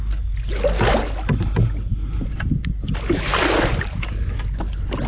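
Oars pulling through the water from a rowboat, two strokes about two and a half seconds apart, with light knocks in between.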